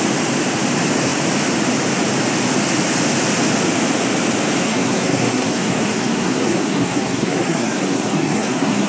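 Muddy flash-flood water rushing down a rocky riverbed: a loud, steady roar with no let-up.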